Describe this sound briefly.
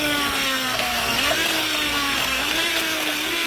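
Die grinder spinning a carbide burr against the cast-iron valve seat area of a Chrysler 302 cylinder head, blending the ledge around the intake seat.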